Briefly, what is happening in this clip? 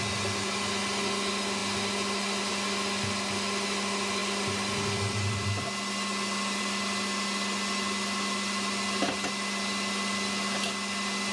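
Metal lathe running steadily, a constant motor and gear whine as a small part turns in the collet.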